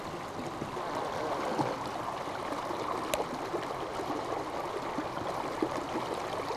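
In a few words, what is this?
stream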